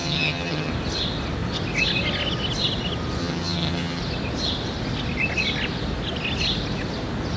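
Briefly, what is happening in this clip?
Small birds chirping over a steady background.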